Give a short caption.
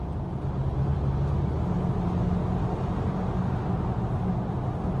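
Car cabin noise at highway speed.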